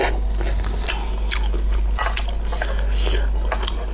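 Close-up eating sounds of a cooked sea snail: a short wet slurp as the meat is sucked from the shell, then scattered clicks and smacks of chewing and chopsticks and fingers working the shell. A low steady hum runs underneath.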